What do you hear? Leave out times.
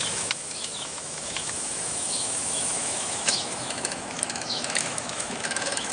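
Outdoor ambience: a steady high-pitched hiss.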